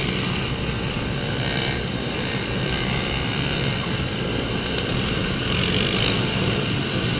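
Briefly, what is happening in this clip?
A pack of pit bikes with small single-cylinder engines running together, several revving up and down at once.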